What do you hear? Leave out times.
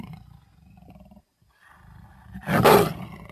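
Black leopard roaring.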